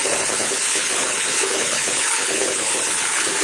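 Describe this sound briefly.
Electric hand mixer running steadily, its twin beaters whisking runny cake batter in a stainless steel bowl; the motor's whine wavers a little in pitch as the beaters work through the batter.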